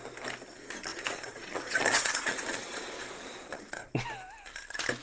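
Plastic string-light bulbs and their cable clattering and rustling as a strand is lifted and sorted by hand, with irregular clicks and knocks throughout.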